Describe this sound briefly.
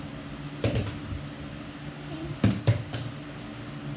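Partly filled plastic water bottles flipped and landing on a ping-pong table: a string of sharp knocks, some coming two or three in quick succession, over a steady low hum.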